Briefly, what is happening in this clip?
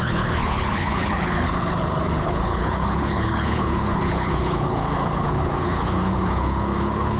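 Go-kart engine heard from on board through a fast lap, its pitch rising and falling as the kart accelerates and slows for corners, with a few brief tyre squeals.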